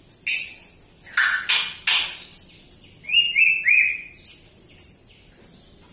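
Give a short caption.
African grey parrot calling.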